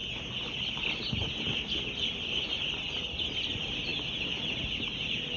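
Hundreds of four-day-old broiler chicks peeping together, a steady dense chorus of high chirps.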